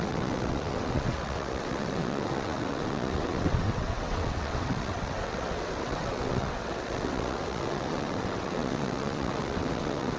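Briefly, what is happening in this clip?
Whitewater rapid on a river, a steady rushing roar of water pouring over a rocky drop. Wind buffets the microphone in a few low gusts along the way.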